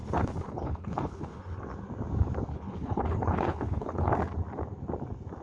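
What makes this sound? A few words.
wind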